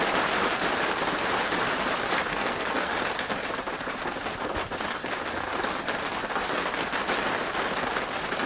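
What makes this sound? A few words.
rain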